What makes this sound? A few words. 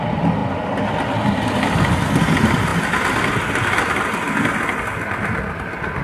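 model train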